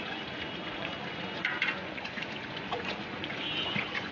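Tomato sauce being poured into a large metal pot of chicken curry, with scattered small clicks over a steady hiss.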